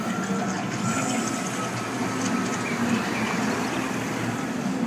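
Steady city street noise with a low hum running under it.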